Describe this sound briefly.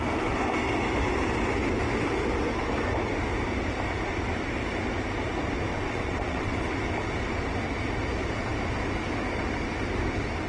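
Freight train of hopper wagons passing on the main line.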